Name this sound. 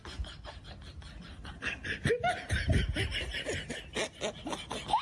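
laughter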